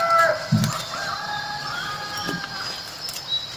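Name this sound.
rooster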